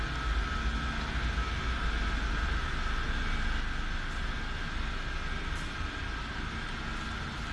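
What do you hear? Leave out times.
Rock core drilling rig running steadily, its drill rod turning in the rock.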